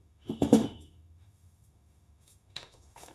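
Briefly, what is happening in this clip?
Terracotta clay pot and small paint bottles knocked and set down on a table: a series of knocks and clinks.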